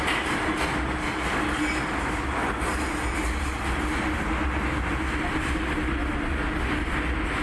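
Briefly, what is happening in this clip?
Interior of an MTR metro train car running through a tunnel: a loud, steady rumble of wheels on the track with a constant low hum from the running gear.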